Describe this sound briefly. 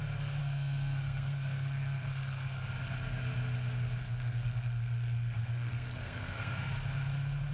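Kawasaki Versys 1000's inline-four engine running under way.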